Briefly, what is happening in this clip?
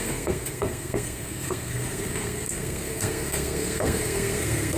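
Meat cleaver chopping chicken on a wooden log chopping block.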